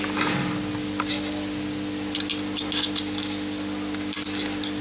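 Light clicks and taps of a soldering iron and fingers on a power-supply circuit board while a diode leg is desoldered. There are a few small clicks about two seconds in and a sharper one near the end, over a steady low hum.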